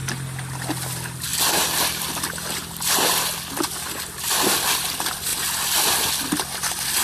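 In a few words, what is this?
water splashing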